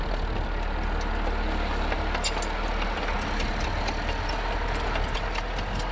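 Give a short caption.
Caterpillar D6D SA VHP crawler tractor's six-cylinder turbo diesel running loud and steady while it works an 8-furrow mounted plough, its steel tracks clattering. The engine note shifts a few times.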